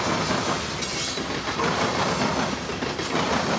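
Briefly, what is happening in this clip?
Freight cars of a passing freight train rolling by, loud and steady, with wheels clacking in repeated groups over the rail joints.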